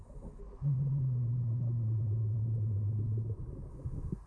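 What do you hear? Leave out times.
Underwater recording of a hookah diver breathing through a regulator.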